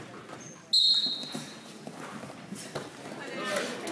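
Referee's whistle: one short, sharp blast about a second in that rings out in the gym, sounding the start of wrestling from the referee's position. Spectators' voices follow and grow louder near the end as the wrestlers start moving.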